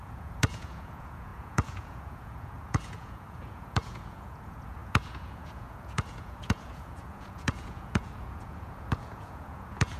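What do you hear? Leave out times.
A basketball bouncing on an outdoor hard court as it is dribbled.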